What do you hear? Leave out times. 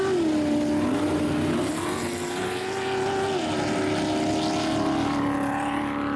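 Ultra4 off-road race buggy engines revving hard and backing off over and over as the buggies race over dirt jumps, the pitch rising and falling with the throttle.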